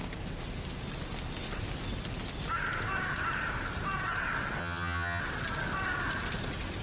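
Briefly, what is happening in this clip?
Wood campfire crackling and hissing, with many sharp pops.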